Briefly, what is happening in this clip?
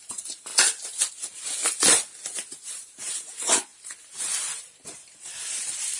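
Wrapping crackling, rustling and tearing as an individually packed mug is unwrapped by hand, in many short sharp bursts.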